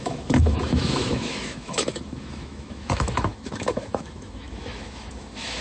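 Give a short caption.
Knocks, thumps and rustling of someone getting into a car and settling into the driver's seat, with a handbag being handled.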